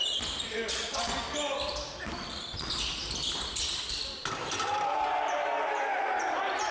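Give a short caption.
Live court sound of a basketball game in a sparsely filled hall: the ball bouncing on the hardwood floor and players' voices calling out, with the sound changing abruptly at each cut between clips.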